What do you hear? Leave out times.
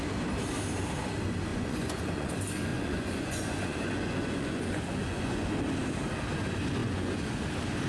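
Double-stack intermodal container train rolling past: a steady loud rumble and clatter of freight-car wheels on the rails.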